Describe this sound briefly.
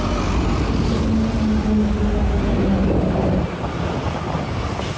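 Formation of Embraer A-29 Super Tucano turboprop aircraft flying past with a loud engine and propeller drone.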